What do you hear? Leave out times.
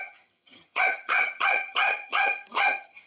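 Small long-haired dog barking in quick high-pitched runs of several barks each, with short pauses between the runs: alert barking at the mail carrier outside the window.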